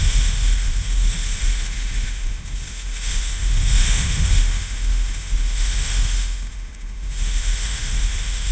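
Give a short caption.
Strong wind buffeting the action camera's microphone: a heavy low rumble under a steady hiss.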